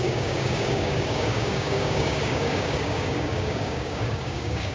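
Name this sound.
race cars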